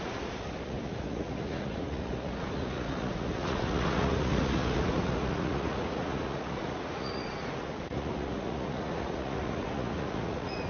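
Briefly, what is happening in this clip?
Ocean surf.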